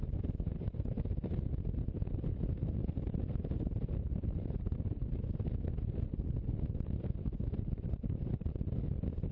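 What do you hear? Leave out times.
Wind rushing over a GoPro microphone mounted outside a moving car, a steady loud low rumble.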